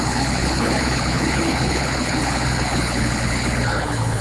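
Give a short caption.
Komatsu PC70 hydraulic excavator's diesel engine running, its note stepping up and down several times as the hydraulics take load while the bucket digs. A few sharp knocks stand out.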